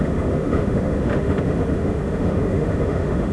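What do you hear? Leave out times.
Steady low drone of a turboprop airliner's engine and propeller, heard from inside the passenger cabin in cruise.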